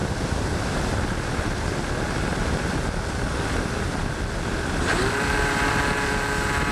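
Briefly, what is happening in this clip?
Wind rushing over the onboard camera of a radio-controlled model airplane in flight, mixed with the plane's propeller motor.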